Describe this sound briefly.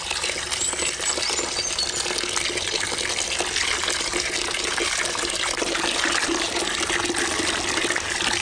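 Water from an outdoor tap pouring steadily into a large steel basin of water, with hands stirring and splashing through the water as peeled kiwi fruit are rinsed.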